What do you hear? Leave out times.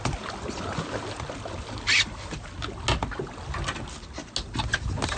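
Choppy water against a small fishing boat's hull with a low rumble of wind on the microphone.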